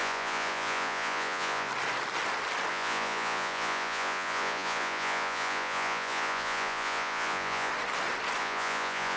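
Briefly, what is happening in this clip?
Large theatre audience applauding steadily, a dense, even wash of many hands clapping.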